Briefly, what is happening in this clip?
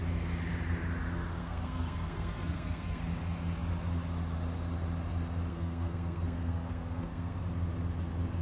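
A steady low engine drone that holds the same pitch throughout.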